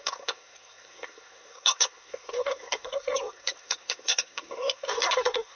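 Kitchen knife chopping cucumber on a wooden cutting board: a series of sharp, irregular taps, quickening past the middle. Short repeated pitched sounds are heard alongside.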